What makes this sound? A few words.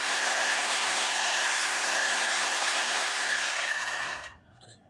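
electric drill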